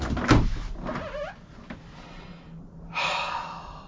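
Knocks of a plastic RV toilet's seat and lid as a man lowers himself onto it: two sharp knocks in the first half second, then a brief noisy rush about three seconds in.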